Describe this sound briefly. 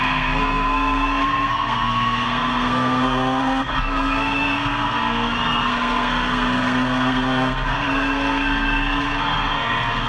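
Classic Mini race car's A-series four-cylinder engine at full throttle, heard from inside the stripped cabin.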